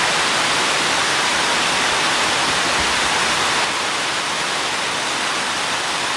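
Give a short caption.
Rain falling with a steady, even hiss.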